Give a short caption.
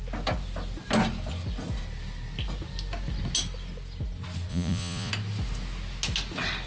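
Metal tool clinks as a socket wrench with an extension works the bolts on a Suzuki multicab's transmission, loosening it for removal. There are scattered light clicks and a few sharp clanks.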